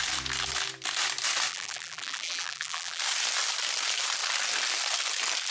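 Thin clear plastic packaging bag crinkling and rustling continuously as it is handled.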